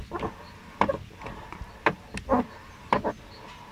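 Lada Vesta door creaking and squeaking as it is swung back and forth: a string of short, irregular squeaks and clicks, one or two a second. The owner is unsure whether it comes from the hinges or from the plastic door check rubbing plastic on plastic, and silicone spray has not cured it.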